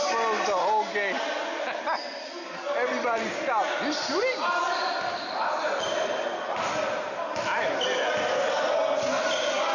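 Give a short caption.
A basketball bouncing and being dribbled on a hardwood gym floor, with a couple of brief shoe squeaks and players' voices, all echoing in a large hall.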